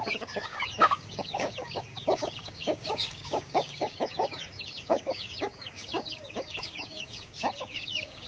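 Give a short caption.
Chickens clucking.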